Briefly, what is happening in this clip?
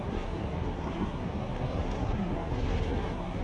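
Thai State Railway diesel train running, heard from on board: a steady low engine and wheel rumble with no breaks.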